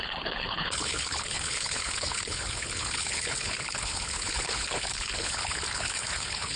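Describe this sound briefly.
Dirty carpet-extraction water pouring in a steady stream out of a Bissell Little Green Pro's dirty-water tank and splashing onto the ground.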